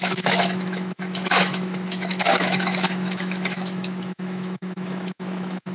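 Shiny wrapper of a 2013-14 Upper Deck Series 1 hockey card pack being torn open and the cards handled, with irregular crinkling and rustling over the first three seconds, then quieter handling. A steady low hum runs underneath.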